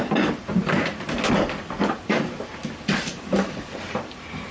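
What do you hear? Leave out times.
Irregular clicks, knocks and rubbing from hands handling power cables and pushing plugs into a mains extension reel.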